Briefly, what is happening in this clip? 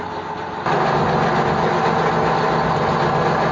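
An engine running steadily.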